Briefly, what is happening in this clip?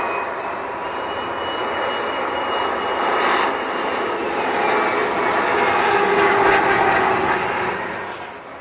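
Engines of a twin-engine regional jet on low final approach, a roar with a high whine building as it comes over.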